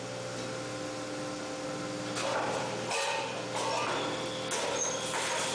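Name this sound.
cutting machine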